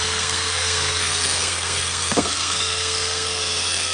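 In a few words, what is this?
grinder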